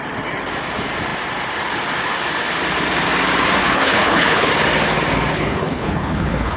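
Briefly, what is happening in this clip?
Road traffic noise at a busy intersection.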